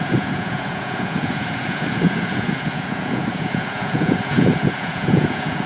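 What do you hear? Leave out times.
Marine travel lift running as it hoists a sailboat out of the water in slings.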